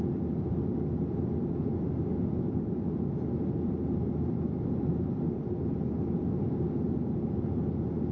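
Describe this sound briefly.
Steady cabin noise of a Boeing 737-800 in its climb, heard from inside the cabin behind the wing: CFM56 jet engines and rushing airflow make a low, even rumble.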